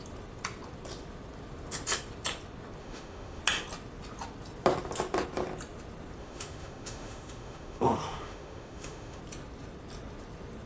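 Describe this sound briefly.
Close-miked eating sounds: scattered wet lip smacks, slurps and chewing clicks as sauce-dipped king crab meat is eaten, irregular and fairly quiet.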